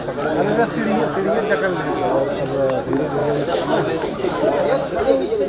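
Several people talking over one another at once, a steady tangle of overlapping voices with no single speaker standing out.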